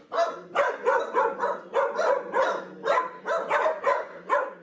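A dog barking over and over in quick succession, about three barks a second.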